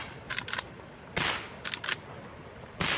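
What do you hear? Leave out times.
Henry lever-action .22 rifle firing .22 Short rounds in a long string of sharp, light cracks, with the clack of the lever being worked between shots. The shorts feed and fire through the lever action without trouble.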